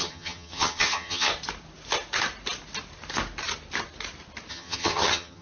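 A tarot deck being shuffled by hand: a run of sharp, irregular card snaps and slaps, with a denser flurry a little after four and a half seconds in.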